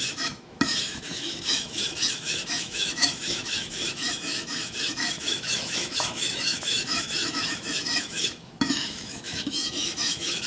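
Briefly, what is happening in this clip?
Kitchen knife being sharpened on a water-soaked whetstone.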